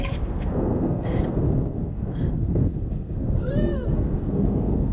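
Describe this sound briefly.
Steady rushing wind buffeting the microphone of a camera carried in flight on a tandem paraglider.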